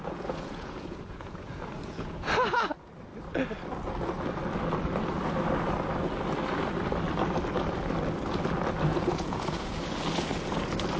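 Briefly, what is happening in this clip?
Electric bike riding fast over a bumpy dirt trail: a steady rumbling rush of tyre noise and wind buffeting the microphone, with small rattles and knocks from the bike over the bumps.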